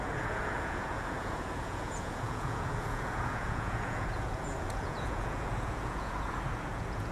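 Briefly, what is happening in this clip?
Outdoor street ambience: a steady wash of distant traffic, with faint, short bird chirps now and then.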